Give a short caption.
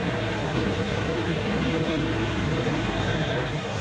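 JLSD1500 sawdust machine and its conveyors running: a loud, steady mechanical drone with a constant hum.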